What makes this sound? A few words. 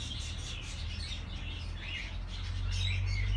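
rooster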